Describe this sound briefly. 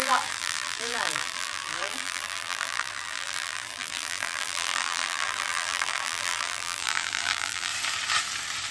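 Komatsuna sizzling steadily in a hot frying pan as it is stir-fried and turned with chopsticks, the leaves spun dry beforehand.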